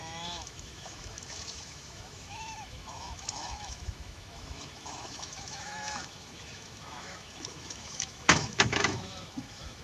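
White domestic ducks on a pond calling now and then, short faint calls spaced a few seconds apart. About eight and a half seconds in comes a brief loud flurry of noise.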